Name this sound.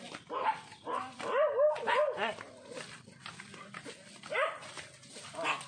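dog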